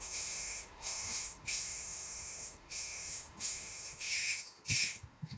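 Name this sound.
spray can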